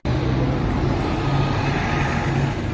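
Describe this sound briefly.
Street traffic noise with a vehicle engine running nearby as a steady low hum.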